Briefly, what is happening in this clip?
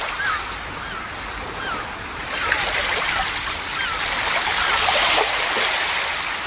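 Sea waves washing onto a beach.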